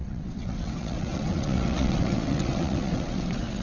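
A motor engine running steadily in the background, a low hum that grows louder around the middle and eases off, with faint small clicks over it.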